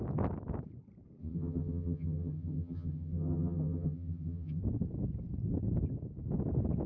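Wind buffeting a phone's microphone over open water: a heavy, gusting low rumble that dips briefly about a second in.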